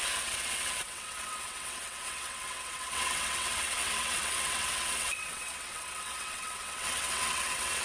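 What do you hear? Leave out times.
Sawmill band saw resawing heavy ulin (Bornean ironwood) planks.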